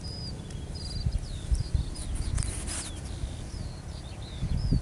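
Small birds calling: a string of short, high whistled chirps scattered throughout, over a low rumble with a few dull thumps of handling noise.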